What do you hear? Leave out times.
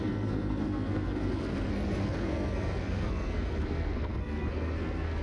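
All-terrain vehicle's engine running while driving, a steady low drone that shifts in pitch a few times.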